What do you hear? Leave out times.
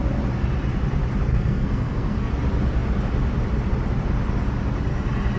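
Steady low engine rumble of vehicles idling in traffic, heard from inside a car's cabin.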